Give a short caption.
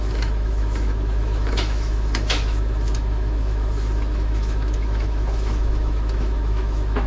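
A steady machine hum with a deep low drone runs throughout.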